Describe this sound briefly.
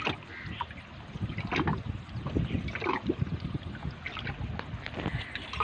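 Scattered clicks and knocks from a fisherman handling a freshly caught fish and his rod and line, over water lapping against rocks.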